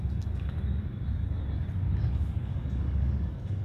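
Ford Coyote 5.0 V8 in a Factory Five Cobra idling, a steady low rumble.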